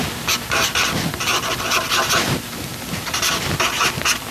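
Felt-tip marker writing on paper, a faint run of short scratching strokes.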